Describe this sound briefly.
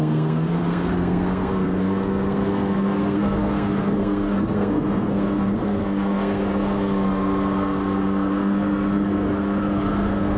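Jet ski engine running at a steady cruise.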